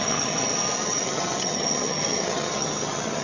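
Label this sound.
drone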